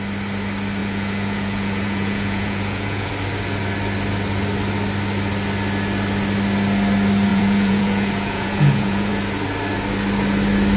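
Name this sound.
mechanical hum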